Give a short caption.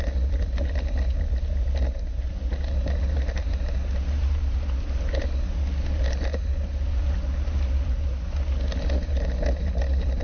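Steady low rumble picked up by an action camera mounted on a mountain bike rolling over a wet gravel track, with scattered clicks and knocks as the bike goes over the bumps.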